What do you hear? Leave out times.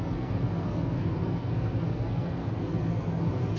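Steady low hum with a faint hiss over it: background room noise, such as an air conditioner or fan.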